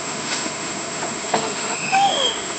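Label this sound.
monkey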